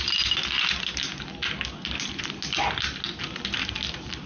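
Ice cubes tipped from a plastic cup onto potatoes in a stainless-steel bowl of cold water, clinking and rattling in a string of irregular clicks as a hand spreads them over the top.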